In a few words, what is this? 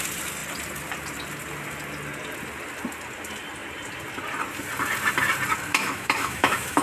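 frying pan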